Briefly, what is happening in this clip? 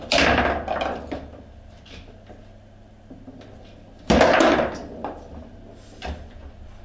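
Table football (foosball) play.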